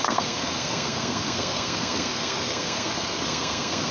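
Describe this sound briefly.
Rapids rushing steadily close by, an even wash of water noise.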